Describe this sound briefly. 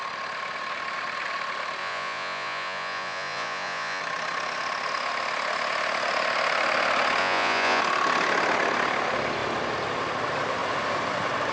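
Engines of several tractors running as they come along a lane, growing louder as they approach.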